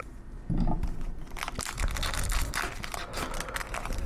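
Foil trading-card pack wrapper being torn open and crinkled by hand: a dense run of crackling that starts about one and a half seconds in, after a soft handling thump.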